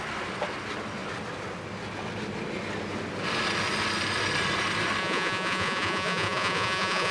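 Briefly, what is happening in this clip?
A cut of railroad tank cars being shoved slowly past on steel rails: wheels and trucks rumbling and clicking over the track, growing louder.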